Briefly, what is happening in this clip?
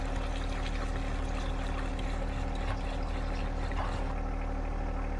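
John Deere 1025R compact tractor's three-cylinder diesel engine running steadily, with scattered sharp clicks and knocks.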